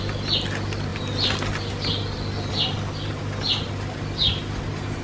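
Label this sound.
bird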